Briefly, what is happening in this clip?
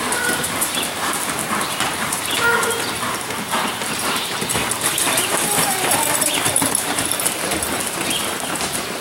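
A palomino gelding's hoofbeats as it lopes on soft arena dirt.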